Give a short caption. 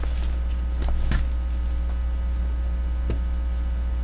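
Steady electrical mains hum on the recording.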